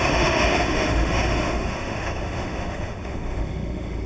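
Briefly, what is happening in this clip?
Honda Dax moped's small single-cylinder four-stroke engine running at steady throttle while riding.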